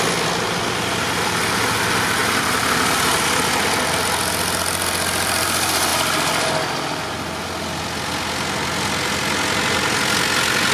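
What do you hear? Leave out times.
Tractor engines running as a procession of tractors drives past one after another.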